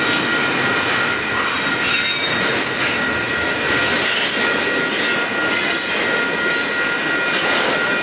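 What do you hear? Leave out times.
Freight train cars rolling past at close range: a steady, loud clatter and rumble of wheels on rail, with a continuous high wheel squeal.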